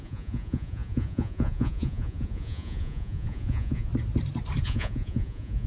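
Colored pencil drawing short, quick strokes on paper: faint scratches, several a second, as small fur lines are sketched in.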